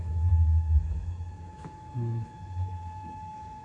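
Low rumble of handling noise on a handheld phone microphone as it is carried, loudest in the first second, with a thin steady high tone underneath.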